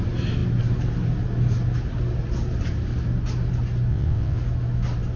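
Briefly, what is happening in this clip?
Steady low hum with a few faint clicks and taps over it.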